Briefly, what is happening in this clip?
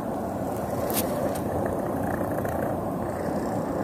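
A cat purring steadily and faintly, close to the microphone.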